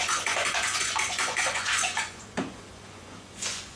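Milk and egg mixture beaten by hand in a glass bowl: the utensil clicks against the glass about five times a second through the sloshing liquid. The beating stops about two and a half seconds in, followed by a single knock.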